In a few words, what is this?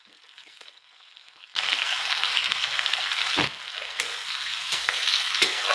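frying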